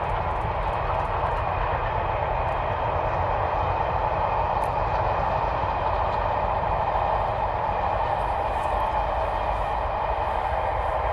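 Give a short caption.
Steam train hauled by Southern Railway West Country Class 4-6-2 Pacific 'Braunton' 34046, passing at a distance: a steady rumble that grows slowly louder as it nears.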